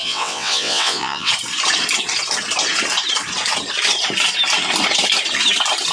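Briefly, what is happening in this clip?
Pigs eating from a trough of watery feed: continuous slurping and splashing as they push their snouts through the liquid.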